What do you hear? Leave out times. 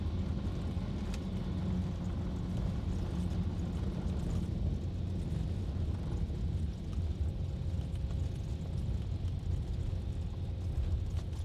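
Cessna 172R's four-cylinder Lycoming piston engine and propeller running at low power while the aircraft taxis on grass, heard inside the cabin as a steady low rumble.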